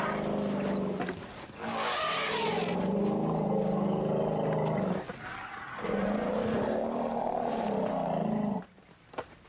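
African elephant family greeting each other with loud, overlapping rumbles and roars in three long bouts, the typical calling of a greeting ceremony after family members have been separated. The calling stops abruptly near the end.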